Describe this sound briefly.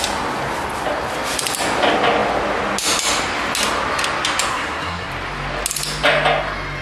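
Ratchet head of a torque wrench clicking in many quick, repeated strokes as it tightens the connecting-rod big-end nuts of a Toyota 5L engine. This is the initial torque stage, before the nuts are turned through a further 90 degrees.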